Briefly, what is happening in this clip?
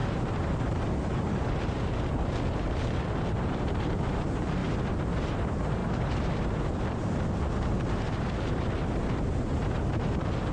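Steady wind rush buffeting the microphone of a Zero electric motorcycle rider at highway speed, about 70 on the speedometer. There is no engine note, since the bike is electric, just an even roar of air that does not change.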